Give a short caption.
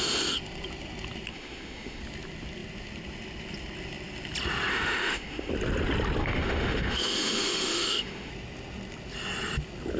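Scuba diver breathing through a regulator underwater.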